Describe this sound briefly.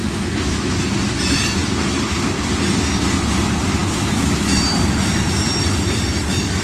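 Freight train cars rolling past with a continuous rumble of wheels on rail, broken by high wheel squeals that come and go and by sharp clicks as the wheels cross rail joints.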